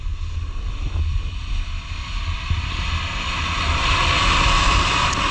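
Off-road vehicle under way, a low engine rumble with wind buffeting the microphone; a rushing noise grows louder from about halfway through.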